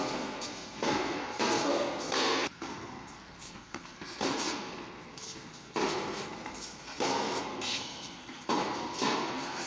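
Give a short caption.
Tennis balls struck by rackets and bouncing on an indoor hard court during a baseline rally.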